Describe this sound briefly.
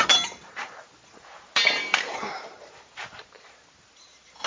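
Loose metal suspension and brake parts clinking and clattering as they are handled in a pile. There are three bursts.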